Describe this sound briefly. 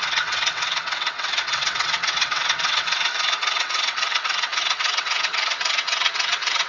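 Recorded diesel switcher engine sound from an ESU LokSound V5 Nano decoder, played through a tiny 8x12 mm sugar-cube speaker in an N scale Baldwin VO-1000 model. It runs steadily with a fast rhythmic chug as the model moves along the track, thin and tinny with almost no low end.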